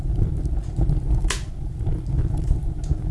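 Steady low rumbling noise with one sharp click about one and a half seconds in.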